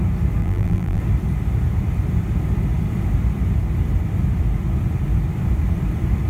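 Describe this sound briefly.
Steady low rumble inside the cabin of a Boeing 747-400 on final approach with flaps extended: engine noise and airflow over the wing, unchanging throughout.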